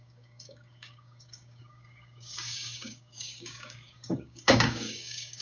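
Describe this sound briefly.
Slotted spatula scraping and knocking against a frying pan as an omelette is turned and folded.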